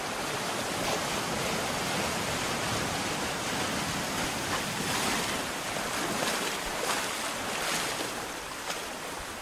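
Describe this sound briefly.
Ocean surf breaking on a shore: a steady rush of waves that swells and eases slowly.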